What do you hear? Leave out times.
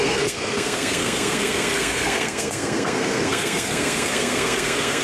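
Fidia Vampa Trevi shopping-bag making machine running: a steady mechanical hum under a hissing rush.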